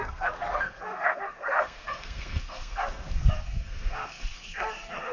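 A pack of hunting dogs barking and baying over and over, the calls overlapping: dogs holding a wild boar at bay.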